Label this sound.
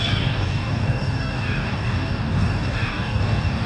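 animal calls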